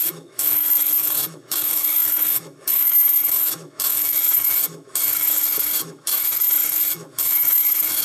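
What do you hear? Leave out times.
The Kaye Digistrip 4 Plus Validator's built-in printer printing its self-test.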